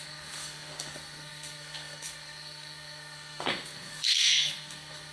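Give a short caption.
Steady low electrical mains hum, broken by a few sharp clicks or knocks.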